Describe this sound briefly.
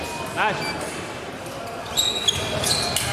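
Fencing bout in a large echoing hall.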